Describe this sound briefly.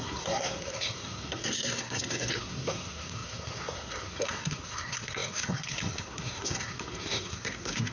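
Irregular clicks and knocks of a plastic emergency-light housing being handled and its top cover pressed down onto the base.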